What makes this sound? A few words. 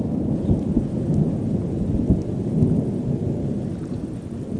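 thunder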